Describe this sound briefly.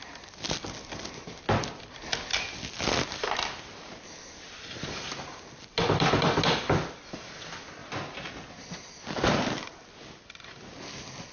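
Workbench handling noise: scattered knocks, clicks and rustling as a trolling motor head, its wires and hand tools are moved about.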